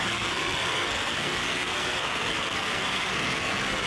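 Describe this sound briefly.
Turbocharged TDI diesel engine running hard under load on a chassis dyno, very loud and steady.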